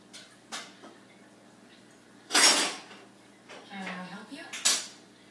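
Hard objects clinking and clattering: a couple of small clinks, then one loud clatter about two and a half seconds in, a short rattle, and another sharp clink near the end.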